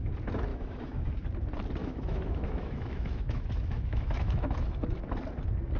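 Downhill mountain bike ridden fast over a rough dirt trail: a steady low rumble of wind buffeting the microphone, with constant clatter and knocks from the tyres, chain and suspension over bumps.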